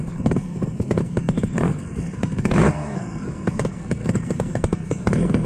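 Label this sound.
motorcycle engine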